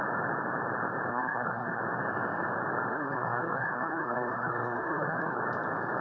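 Steady shortwave radio hiss and static from an SDR receiver tuned around 3236 kHz, cut off sharply above about 2 kHz by the receiver's narrow filter.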